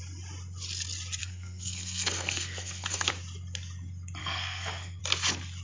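A folded paper leaflet crinkling and rustling in a hand, in several short irregular bursts, the sharpest near the end, over a steady low hum.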